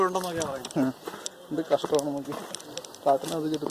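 Speech: a man talking in short phrases with brief pauses between them.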